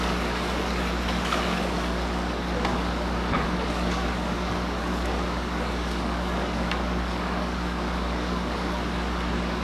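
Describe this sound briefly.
Steady aquarium water noise from an air-driven sponge filter, bubbles rising and splashing at the surface, over a low steady hum of pumps.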